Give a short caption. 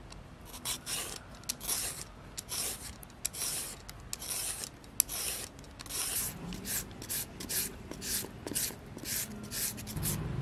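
Knife cutting a carrot into thin julienne strips against a wooden cutting board.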